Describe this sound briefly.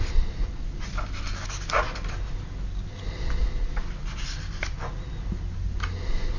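Paper pages of a small booklet being turned by hand.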